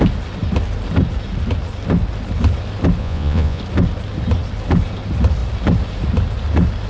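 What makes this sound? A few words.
ticking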